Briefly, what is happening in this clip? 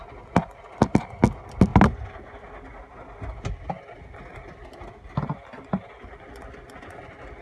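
Hands and tools working on a truck's plastic dashboard trim: scattered sharp clicks and knocks with quieter scraping between.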